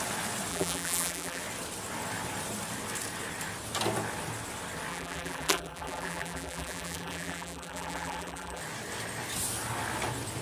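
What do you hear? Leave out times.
Concrete mixer running steadily as wet concrete slides out of its tipped drum into a steel wheelbarrow.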